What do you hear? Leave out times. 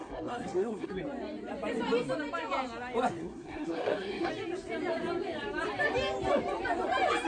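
Overlapping chatter of many voices at once, adults and young children talking over each other in a room.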